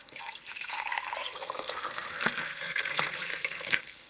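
Water being poured into a ceramic mug close to the microphone, a splashing, trickling pour of about four seconds that ends with a short click.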